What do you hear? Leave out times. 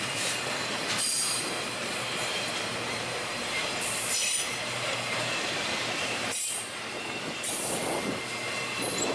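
Cars of an intermodal freight train rolling by: the steady rumble and clatter of steel wheels on rail, with a few short, high wheel squeals.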